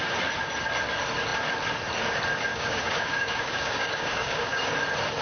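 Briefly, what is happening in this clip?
Ruston steam excavator working under steam: a few scattered short knocks and puffs.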